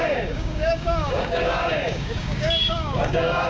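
A group of men shouting political slogans together, one short chant repeated over and over, with a steady low rumble beneath.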